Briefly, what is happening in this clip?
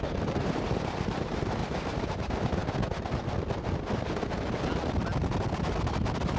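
Steady, rough wind buffeting on the microphone, crackling throughout.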